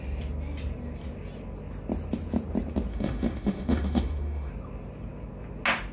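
Kitchen knife cutting butcher's twine on a crusted beef roast: a run of short, quick cutting strokes over about two seconds, then one sharp clack about five and a half seconds in as the knife is laid down on the plastic cutting mat.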